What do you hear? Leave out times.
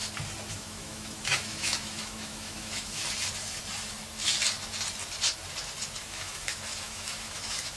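Paper strips rustling and crinkling as they are woven over and under through slits in a paper egg, with scattered light clicks.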